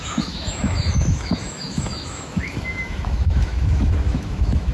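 Footsteps on a dirt woodland path, heard as irregular soft thuds over a low rumble, with birds singing: a quick run of short high chirps in the first second and a single brief note about halfway through.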